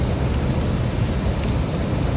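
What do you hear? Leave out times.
Steady low rumble inside a car's cabin as it drives in heavy rain: tyres on the wet road and rain on the car, with faint scattered raindrop ticks.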